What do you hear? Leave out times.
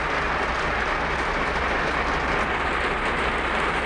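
Lionel O-gauge model train running on Fastrack: a steady rushing rumble of wheels on track, with a low hum underneath.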